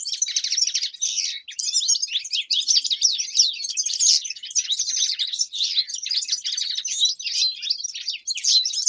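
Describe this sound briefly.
Several caged finches, European goldfinches among them, singing together: a dense, continuous twittering chorus of fast, high chirps and trills.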